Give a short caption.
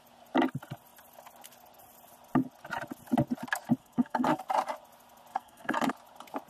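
Metal shelf brackets and screws being handled and fitted against a wooden barn door: scattered clicks, knocks, scrapes and short metallic rattles, with a faint steady hum underneath.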